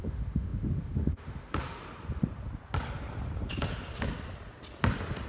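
Basketball bouncing on a hard court as a player dribbles: a string of irregular sharp bounces starting about one and a half seconds in.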